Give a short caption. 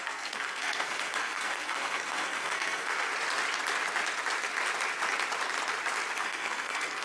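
A large seated audience applauding.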